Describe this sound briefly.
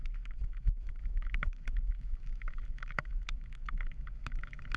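Mountain bike rolling fast down a wet dirt trail: tyre and trail noise with the bike rattling and knocking over bumps, and a low wind rumble on the camera's microphone.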